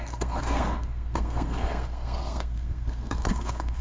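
Craft knife slicing through clear packing tape along the seam of a corrugated cardboard box, a dry scraping and tearing, broken by a few sharp clicks and a louder click about three and a half seconds in.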